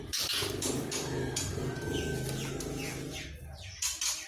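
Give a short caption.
Juvenile female white-rumped shamas fluttering and hopping in a wire cage.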